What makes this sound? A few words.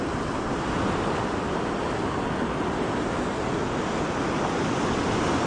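ocean surf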